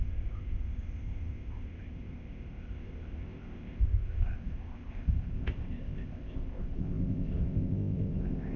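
Airliner cabin noise during the roll along the runway: a steady low rumble of engines and wheels that steps up louder about four seconds in and stays up.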